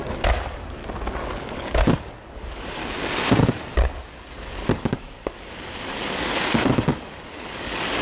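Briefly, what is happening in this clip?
Aerial fireworks shells bursting in a dense display.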